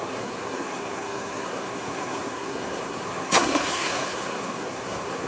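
The end of a thick pump suction hose splashes into a stream once, about three and a half seconds in, over a steady rushing background.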